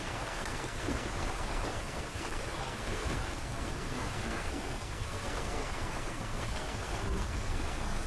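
Steady wind rumbling on the microphone and water lapping at a boat's hull, with a few faint ticks scattered through.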